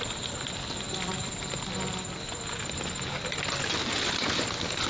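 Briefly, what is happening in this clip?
Steady, high-pitched drone of insects that does not change in pitch or loudness.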